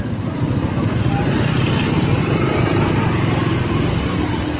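Motorcycle engine running with road noise while riding in street traffic, a steady low rumble.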